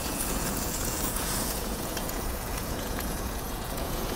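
Steaks sizzling faintly on a hot grill: a soft, even hiss with a few small crackles.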